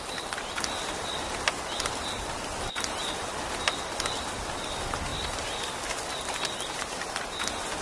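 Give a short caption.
Steady rain pattering on tent canvas, with a short high chirping call repeating all through and a few sharp ticks, like drips, scattered across it.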